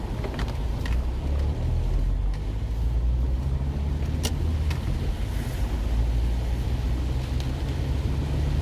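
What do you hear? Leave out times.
Cabin sound of a car driving on wet streets in the rain: a steady low rumble of engine and tyres, rain hitting the windshield, and a few scattered sharp ticks.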